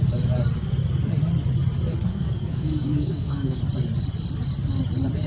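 Steady, high-pitched chorus of insects such as crickets or cicadas, unbroken throughout.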